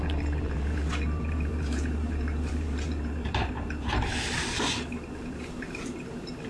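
Hot water poured in a thin stream from a gooseneck kettle onto coffee grounds in a pour-over filter, dripping through. A sharp knock comes about three and a half seconds in, followed by a brief clatter. A steady low hum stops at about the same time.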